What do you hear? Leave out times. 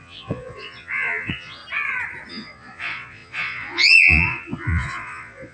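Hill myna calling: soft chattering, gurgling notes.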